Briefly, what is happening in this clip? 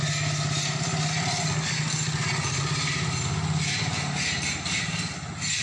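Small motorcycle engine running steadily as the bike pulls away towing an empty metal cart-trailer, which rattles and clatters over the paving now and then.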